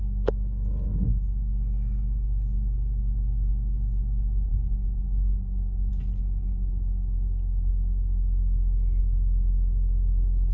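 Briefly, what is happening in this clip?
Cabin sound of a 2018 Dodge Journey with its 3.6-litre V6 running.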